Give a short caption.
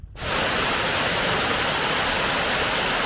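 Rushing river water.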